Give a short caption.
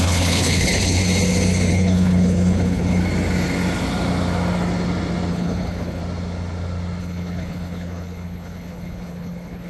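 Class 158 diesel multiple unit pulling away.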